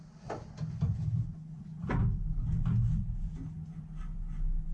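A few dull knocks and a louder clunk about two seconds in, followed by low rumbling handling noise, as a heavy cylinder head is eased down onto the Honda Pilot's V6 engine block.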